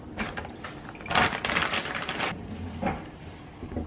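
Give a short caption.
Kitchen handling sounds: scattered clicks and knocks.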